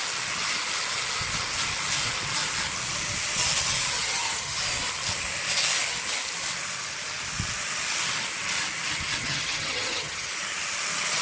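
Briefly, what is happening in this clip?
Angle grinder with a sanding disc sanding a burl log as it turns on a wood lathe: a steady hiss of abrasive on wood over the running grinder motor.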